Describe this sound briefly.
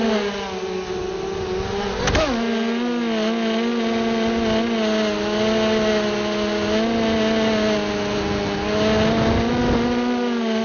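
FPV racing quadcopter's electric motors and propellers whining, heard from the drone's onboard camera, the pitch rising and falling smoothly as the throttle changes.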